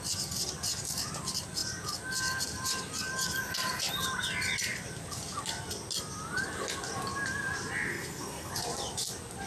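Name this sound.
soil scraping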